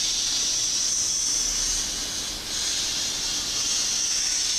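Felt-tip marker drawing on paper: a steady, high scratchy hiss as the line is traced around a spiral, with a short break about halfway through.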